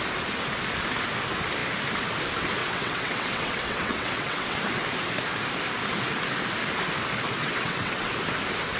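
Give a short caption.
Steady rushing of a small stream.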